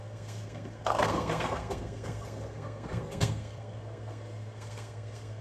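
Bowling ball hitting the pins about half a second in, a crash of pins that fades over about a second, for a strike; a single sharp knock follows a couple of seconds later, over a steady low hum.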